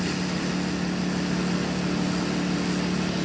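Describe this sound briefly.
Diesel engines of hydraulic excavators running steadily under work, as a Hitachi excavator mired in mud pushes down with its boom to free itself. Several brief bursts of higher-pitched noise come and go over the steady engine sound.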